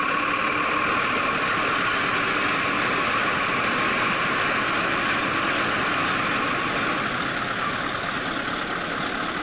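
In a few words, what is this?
truck engine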